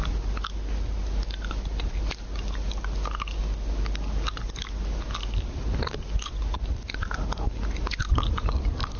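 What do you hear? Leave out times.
Continuous crunching and clicking noises, dense and irregular, over a steady low rumble.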